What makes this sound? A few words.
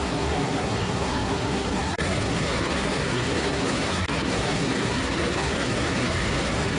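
stream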